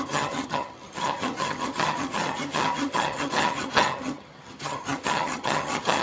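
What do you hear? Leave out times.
Hand saw cutting across a thin wooden board, with fast back-and-forth strokes, each one a rasping scrape.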